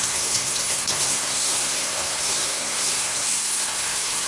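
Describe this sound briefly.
Water running from a tap into a sink, a steady splashing stream.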